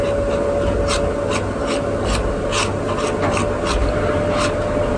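Paintbrush dabbing and brushing paint onto a painted surface: a scatter of faint, soft scratchy strokes.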